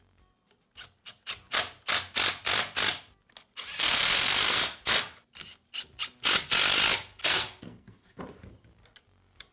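Cordless impact driver running screws into a string trimmer's shaft housing. A string of short trigger bursts comes first. About three and a half seconds in and again about six and a half seconds in there are longer runs of rapid hammering as the screws seat, and a few short blips follow near the end.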